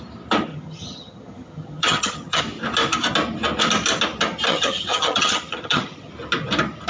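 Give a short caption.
Impact wrench hammering in short bursts on the mounting bolts of an outdoor AC unit.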